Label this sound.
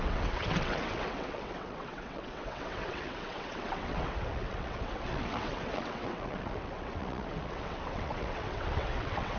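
ocean waves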